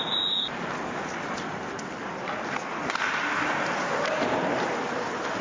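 Ice hockey practice on the ice: skate blades scraping and carving, with sharp clacks of sticks and puck, and a brief high steady tone like a whistle blast just after the start. Players' voices call out faintly over the skating.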